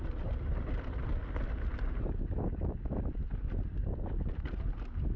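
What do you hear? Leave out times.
Wind buffeting the microphone of a GoPro on a mountain bike riding a dirt trail, with a steady rumble of tyres and the bike rattling and knocking over bumps.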